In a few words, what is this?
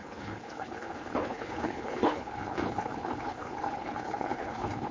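simmering pot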